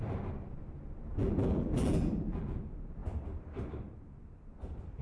This viaduct is one of the more important road equipment in all Belgium. It's an enormous metallic viaduct. All internal structure is hollowed. This recording is made from the outside, just below the caisson.